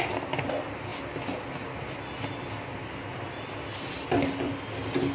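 Clinks of metal kitchenware at a steel saucepan while sugar is added to tea: two sharp clinks about four seconds apart, the second ringing briefly, with a few softer knocks in between over a steady low hiss.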